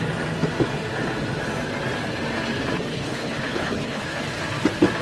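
Electric skateboards rolling on pavement: a steady rumble of wheels with a few sharp clicks, one about half a second in and two close together near the end.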